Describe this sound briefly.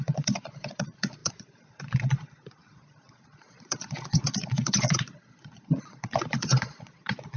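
Typing on a computer keyboard.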